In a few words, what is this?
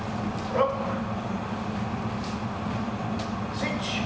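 room hum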